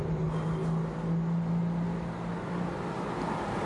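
City street traffic: road noise from passing vehicles, with one engine's steady low hum that stops about three seconds in.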